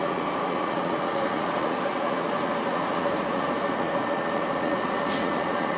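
A Class 377 Electrostar electric multiple unit standing at the platform, its onboard equipment giving a steady hum with several steady whining tones. A brief high hiss comes about five seconds in.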